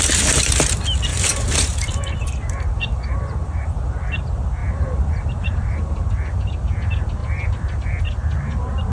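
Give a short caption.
A beaver slapping its tail on the pond surface.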